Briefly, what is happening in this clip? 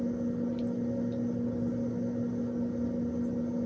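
A steady, even hum at a constant low pitch.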